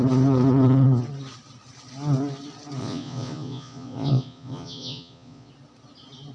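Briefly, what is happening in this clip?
Honeybees buzzing close around the microphone.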